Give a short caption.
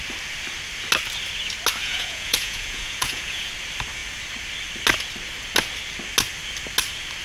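A large knife chopping into the fibrous husk of a mature coconut resting on a wooden stump.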